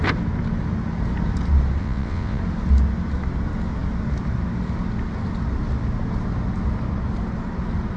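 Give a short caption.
Steady city outdoor rumble of road traffic, with a constant low hum and an uneven low rumbling underneath.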